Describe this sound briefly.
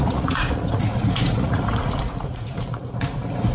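A steel pot of red curry simmering with a steady wet bubbling, stirred with a wooden spatula that knocks against the pot now and then.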